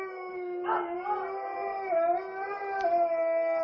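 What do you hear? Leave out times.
Alaskan Malamute howling.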